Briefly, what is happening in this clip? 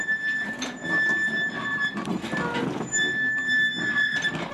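Miniature narrow-gauge steam locomotive and its carriage running slowly over curved track and points.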